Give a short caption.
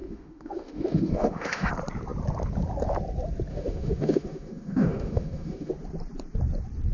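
Underwater sound picked up through a camera housing.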